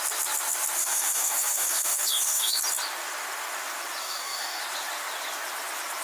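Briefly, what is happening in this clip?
Outdoor nature-sound recording.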